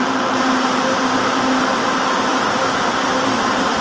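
Steady hum of an LRT Line 2 electric train standing at the platform, its air-conditioning and auxiliary equipment running, with a low, even tone over a rushing hiss.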